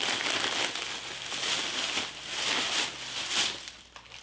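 Thin plastic carrier bag crinkling and rustling loudly as it is handled and rummaged through, dying away near the end.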